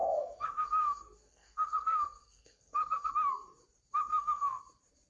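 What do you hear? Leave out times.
Spotted doves cooing.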